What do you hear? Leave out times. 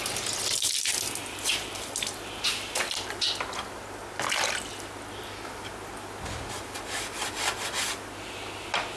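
Cleaning the inside of a refrigerator door: wet cloth rubbing, with scattered light knocks and clicks against the plastic door shelves.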